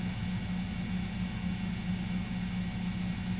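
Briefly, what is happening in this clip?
Steady engine and rotor drone of a helicopter heard from on board, a constant low hum with a thin high whine above it.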